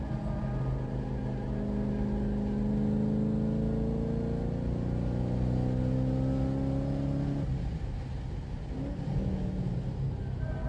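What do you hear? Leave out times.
Forced-induction car engine heard from inside the cabin, accelerating hard around a race track.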